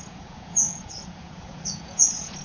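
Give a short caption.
Fujian niltava nestlings begging: a stream of short, very high-pitched calls in irregular bursts, with a few lower notes among them.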